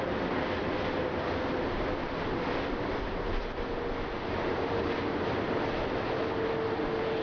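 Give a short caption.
Boeing 747-8i jet engines passing on landing approach: a steady whine over broad engine noise, the whine sinking slowly in pitch.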